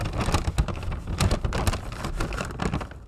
Sound effects > Objects / House appliances
OBJBag-Blue Snowball Microphone, CU Paper, Close Top Nicholas Judy TDC
Closing a paper bag top.
bag, Blue-brand, Blue-Snowball, close, foley, paper, top